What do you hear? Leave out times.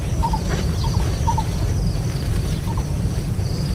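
Insects in a field.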